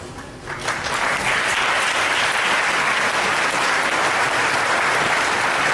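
Audience applauding at the end of a choir piece. A few first claps come about half a second in and swell within another second into steady, full applause.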